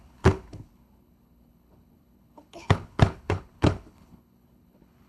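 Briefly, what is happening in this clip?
A series of sharp knocks on a hard surface, in two clusters.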